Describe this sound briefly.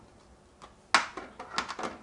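A screwdriver and the plastic control panel clicking and clacking as a new panel is screwed onto a Maytag dishwasher door: irregular sharp clicks, some in quick clusters.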